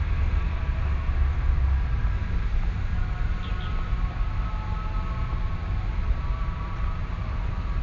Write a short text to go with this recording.
walking, Aircraft flying through, Environmental sounds, birds sound, Binaural recordings, Zoom H4n+ Soundman OKM II + Rode NT4